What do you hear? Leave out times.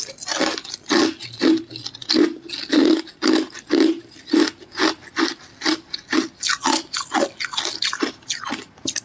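Close-up crunching and chewing of hard ice: a person bites chunks off a frozen clump of small ice pieces and chews them.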